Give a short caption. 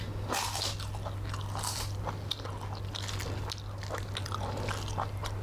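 Close-up eating sounds of two people eating rice and fish curry by hand: chewing and lip-smacking with many short irregular clicks, over a steady low hum.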